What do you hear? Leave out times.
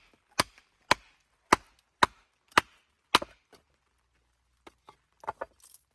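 Firewood being chopped.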